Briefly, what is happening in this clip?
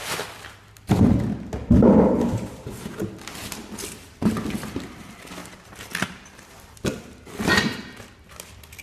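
Bubble wrap and plastic packaging crinkling and rustling in irregular bursts as they are handled and pulled from cardboard boxes, with a few knocks.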